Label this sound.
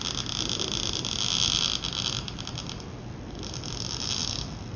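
teacup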